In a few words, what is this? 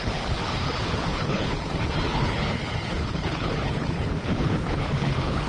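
motorcycle engine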